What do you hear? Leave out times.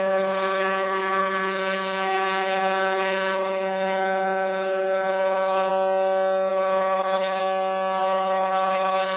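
A large cargo ship's horn sounds one long, steady blast.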